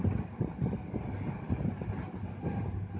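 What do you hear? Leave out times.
Diesel engine of an XCMG crawler rotary drilling rig running steadily.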